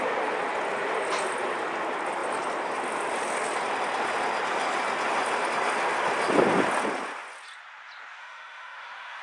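Vintage 1945 Guy Arab II double-decker bus driving past among road traffic: a steady rushing vehicle noise with a louder swell about six and a half seconds in, then dropping away sharply.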